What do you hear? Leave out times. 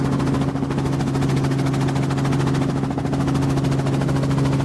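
Robinson R44 Raven II helicopter in flight, heard from inside the cabin: its engine and rotors make a loud, steady drone.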